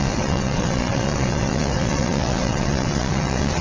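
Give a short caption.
Heavy rain and road spray hiss on a semi-truck's cab and windshield, with its diesel engine running steadily underneath.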